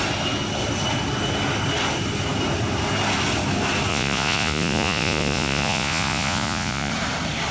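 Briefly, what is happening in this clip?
Airliner engines running loud as the aircraft passes close.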